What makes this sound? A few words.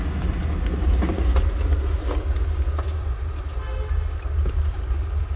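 rumble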